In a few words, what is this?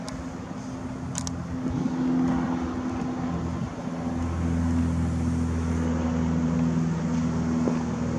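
bus engine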